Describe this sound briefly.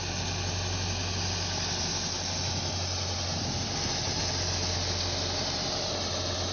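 Mahindra Arjun Novo 605 DI-i tractor engine running steadily under load, driving a threshing machine that is being fed with crop stalks.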